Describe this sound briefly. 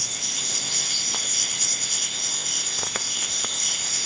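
Crickets and cicadas calling together in a steady night chorus, a fast, high-pitched pulsing trill that never stops.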